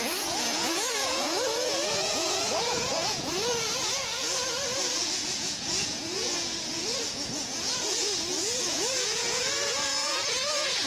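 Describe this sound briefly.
Small nitro engines of 1/8-scale RC off-road buggies revving hard, their pitch rising and falling as they accelerate and brake around the dirt track.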